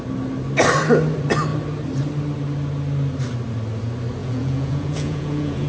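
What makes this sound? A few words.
cough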